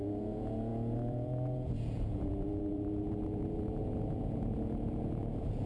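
Noble M500 engine at full throttle heard from inside the cabin, pitch climbing through a gear, dropping sharply on an upshift about one and a half seconds in, then climbing again more slowly in the next gear.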